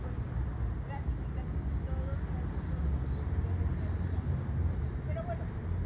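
Steady low rumble of street traffic, with a woman's voice faintly heard now and then.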